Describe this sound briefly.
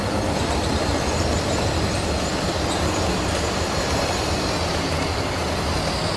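Model trains running on a large layout: a steady whirring rumble of small electric motors and wheels on the track.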